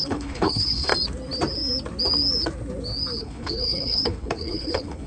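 Pigeons cooing in a loft: low, rounded coos repeating. A steady string of short high chirps, about two a second, runs through it.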